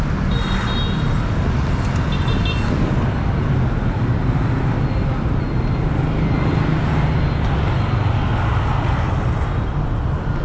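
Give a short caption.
Busy city street traffic: a steady rumble of passing engines, with brief horn toots now and then.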